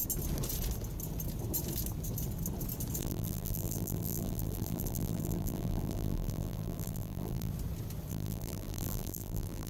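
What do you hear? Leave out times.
Subaru XV Crosstrek's flat-four engine and tyres on a dirt road, heard from inside the cabin.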